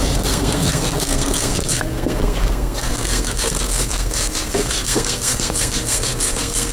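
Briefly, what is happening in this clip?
Foam ink blending tool rubbing Distress Ink onto paper in fast scrubbing strokes.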